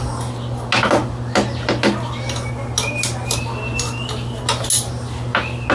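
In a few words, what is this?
metal tools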